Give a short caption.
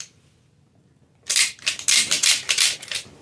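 Thin clear plastic container crinkling and crackling in a toddler's hand.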